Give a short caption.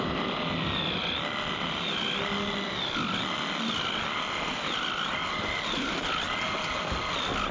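Electric livestock clippers running steadily in a whine whose pitch dips briefly many times over, trimming a dairy cow's tail hair.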